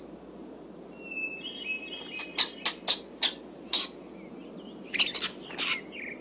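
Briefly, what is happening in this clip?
Weasel giving sharp, high-pitched squeaks and chirps in irregular bursts.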